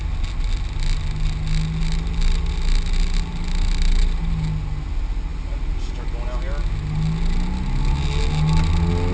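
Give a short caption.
Ferrari F430 Scuderia's V8 engine heard from inside the cabin, pulling through the revs under way.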